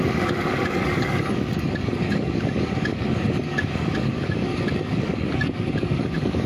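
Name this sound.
milling machine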